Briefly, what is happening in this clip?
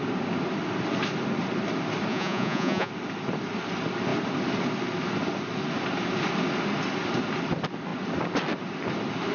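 A tornado's wind, a loud steady rush with a deep rumble, broken by a few sharp knocks and clatters.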